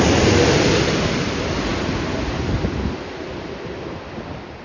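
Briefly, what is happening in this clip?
Airbus A380 on final approach passing low overhead.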